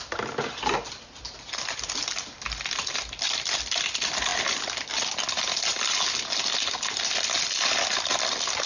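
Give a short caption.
Clear plastic wrapper being torn and crinkled off a stack of baseball cards.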